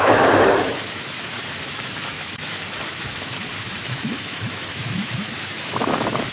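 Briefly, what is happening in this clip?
Heavy rain falling with a steady hiss.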